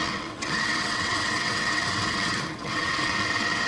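Small 12-volt, 60 RPM gear motor of an LED mushroom light running steadily with a constant high whine, briefly dipping about half a second in and again near three seconds. It draws very little current, which the owner takes for a healthy motor.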